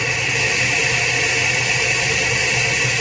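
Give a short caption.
Steady, unchanging hiss with a low hum underneath.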